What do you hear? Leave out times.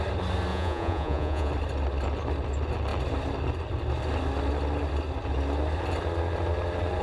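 Race-car four-cylinder engine in a VW Scirocco, heard from inside the cabin at racing speed.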